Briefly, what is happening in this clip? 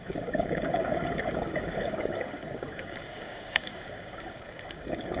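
Scuba diver breathing through a regulator underwater.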